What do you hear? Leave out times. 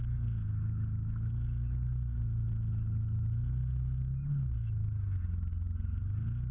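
Off-road vehicle's engine running steadily at low revs while driving along a forest trail.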